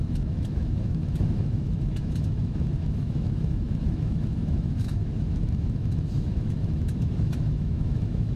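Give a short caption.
Steady low rumble of cabin noise inside a Boeing 777-300ER in flight: airflow over the fuselage and its GE90 turbofan engines, unchanging in level. A few faint ticks sound here and there.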